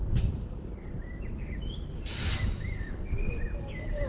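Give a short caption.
Outdoor ambience.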